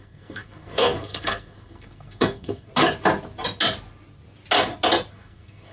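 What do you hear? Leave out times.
Steel spanners clinking against the bolts and steel frame of an electric t-shirt heat press as it is unbolted: irregular sharp metallic clicks and taps, singly or in quick clusters.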